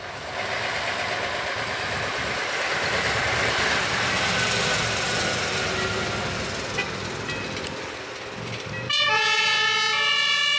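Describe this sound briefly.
Mercedes-Benz TLF 24/50 fire engine driving past, its engine and tyres loud.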